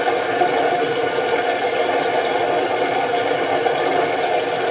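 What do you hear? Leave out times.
LG TurboWash 6 Motion front-loading washing machine in its first rinse, its drum turning over the wet laundry with a steady whir.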